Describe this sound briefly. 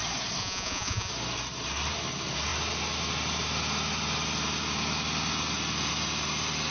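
Massey Ferguson tractor's diesel engine running steadily while its hydraulics tip a fully loaded trailer of soil; the engine note shifts a couple of times.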